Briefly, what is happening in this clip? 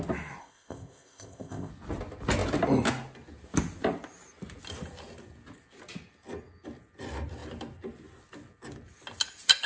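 Metal clanks, knocks and scrapes of a large pipe wrench being fitted and worked on the threaded end cap of a hydraulic cylinder clamped in a steel bench vise, coming in irregular bursts.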